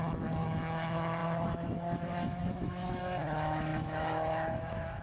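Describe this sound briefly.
Citroën C4 WRC rally car's turbocharged four-cylinder engine at full throttle on gravel, revving up and snapping through several quick upshifts.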